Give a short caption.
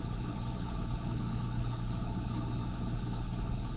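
Single-engine propeller plane in flight: a steady engine and propeller drone with a strong low hum that holds constant.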